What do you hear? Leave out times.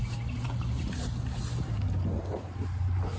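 Wind buffeting a phone microphone outdoors: a steady low rumble with no clear pitch.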